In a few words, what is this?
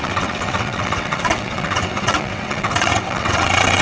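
tractor engine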